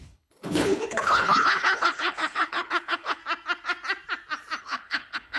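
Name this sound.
laughter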